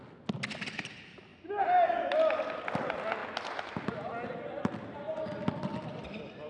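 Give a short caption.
Basketballs bouncing on a hardwood gym floor in a reverberant gym, with voices calling out over them.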